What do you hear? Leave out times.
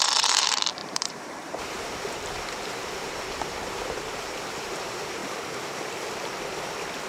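Steady rushing of water.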